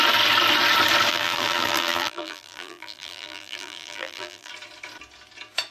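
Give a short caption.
Seekh kababs deep-frying in hot oil in a steel pan.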